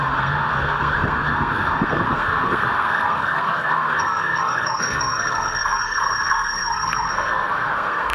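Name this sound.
fire truck siren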